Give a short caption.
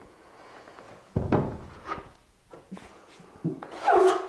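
Steel drywall trowel spreading joint compound on a wall, scraping now and then against the hawk as mud is loaded. The strokes come one at a time with short pauses.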